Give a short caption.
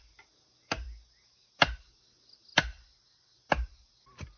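Wooden mallet pounding the top of a bamboo stake to drive it into the ground.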